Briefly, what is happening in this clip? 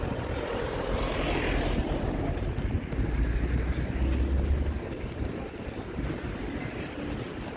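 Road vehicle noise while riding along a city avenue: a steady low engine hum that shifts in pitch.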